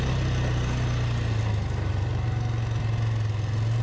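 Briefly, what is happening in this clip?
Quad bike (ATV) engine running under way.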